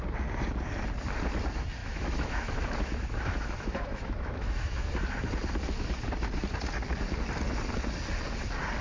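Wind buffeting an action camera's microphone as a Pyga Hyrax enduro mountain bike descends fast on a rough dirt trail, with tyres rumbling on the dirt and constant rattling and knocks from the bike over the bumps.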